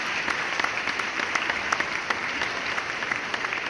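Audience applause: many hands clapping in a dense, even patter.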